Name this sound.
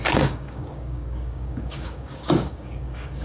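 tabletop knock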